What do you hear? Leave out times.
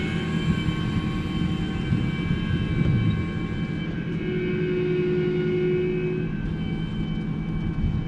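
John Deere 8320RT tracked tractor, with its 9-litre PowerTech six-cylinder diesel, running under load while pulling a semi-mounted plough. Steady high whining tones sit over the engine hum.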